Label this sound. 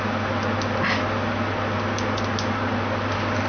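squeeze bottle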